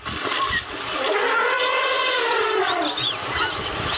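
An African elephant trumpets once, a long call that rises and then falls in pitch. A few short high chirps follow about three seconds in.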